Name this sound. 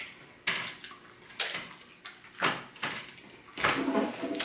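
dishes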